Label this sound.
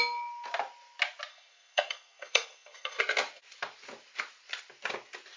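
hand chopper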